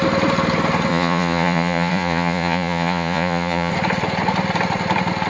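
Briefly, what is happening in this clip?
Small petrol engine of a walk-behind lawn aerator running steadily while the machine works across the lawn.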